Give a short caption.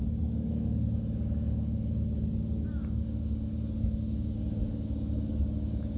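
A steady, engine-like mechanical hum with a low rumble, as from a motor running nearby, holding one even pitch throughout.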